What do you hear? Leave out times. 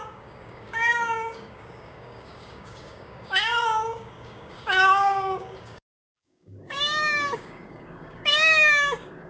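Domestic cat meowing over and over.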